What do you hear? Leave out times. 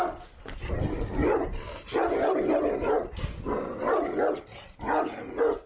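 Šarplaninac (Yugoslavian Shepherd Dog) barking over and over.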